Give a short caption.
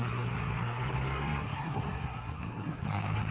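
Farm tractor's diesel engine running under load as it pulls a disc harrow over ploughed soil.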